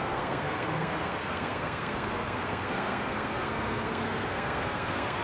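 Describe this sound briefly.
Steady traffic-like rumble.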